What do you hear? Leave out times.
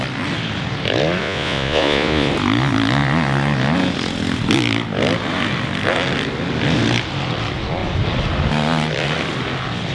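Supercross dirt bikes' four-stroke engines revving hard on the track, several at once, their pitch repeatedly climbing and dropping as riders accelerate, shift and roll off.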